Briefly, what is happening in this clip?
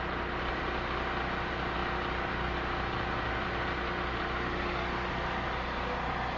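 A steady machine drone, a constant hum with several steady tones over an even rushing noise, unchanged throughout.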